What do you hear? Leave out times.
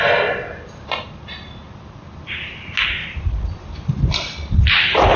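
Snooker shot.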